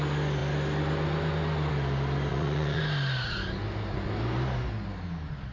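1962 Willys Jeep CJ-5's engine held at high revs under load, its wheels spinning in the mud on a steep climb. About three seconds in the revs drop, then rise and fall as the driver works the throttle.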